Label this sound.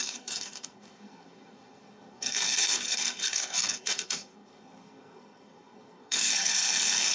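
arc welder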